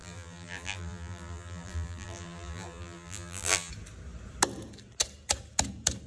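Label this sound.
mortar and pestle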